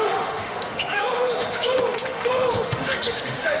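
A basketball being dribbled on a hardwood court, sharp bounces every fraction of a second, over the voices and murmur of an arena crowd.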